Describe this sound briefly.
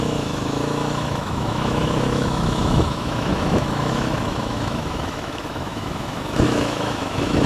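Dirt bike engine running as it is ridden along a bumpy dirt trail, its note rising and falling with the throttle.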